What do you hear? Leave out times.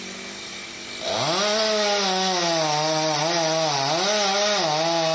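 Chainsaw cutting through a coconut palm trunk.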